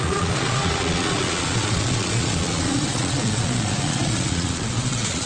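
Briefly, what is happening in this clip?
Engines of a slow motorcade passing close by: cars, a pickup and motorcycle tricycles running at low speed in a steady mix.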